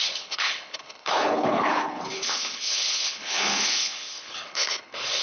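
A cloth wiping the rails of a white metal shelf in repeated swishes. Before that come a sharp knock and a louder clatter as the shelf frame is handled.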